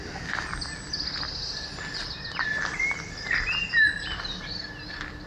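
Small wild birds chirping, with short calls and slurred whistled notes, over a faint steady outdoor hiss, with a few light clicks.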